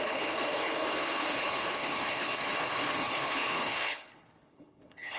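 RIDGID cordless drill running steadily while drilling a pilot hole into plywood. It stops about four seconds in, then spins back up about a second later with a rising whine.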